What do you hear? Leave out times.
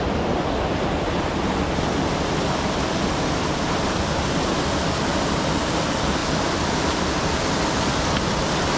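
River water rushing steadily, a full, even hiss with no breaks.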